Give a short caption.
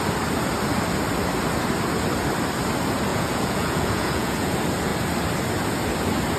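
Waterfall and river water rushing in a steady, unbroken hiss.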